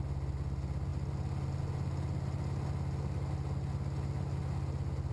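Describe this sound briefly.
Jodel D195 light aircraft's propeller engine heard from inside the cockpit, a steady low drone on final approach to the runway.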